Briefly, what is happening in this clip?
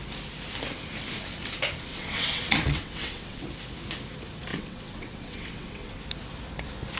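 Small clicks and taps of a paintbrush being worked over newspaper on a cluttered table, over a steady hiss.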